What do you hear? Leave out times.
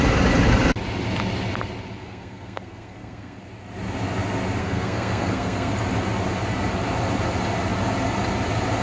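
Tracked haul truck's engine running as it drives, heard from inside the cab.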